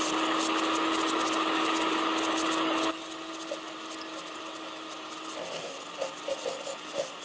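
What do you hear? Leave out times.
Countertop blender running, churning a thick cake batter.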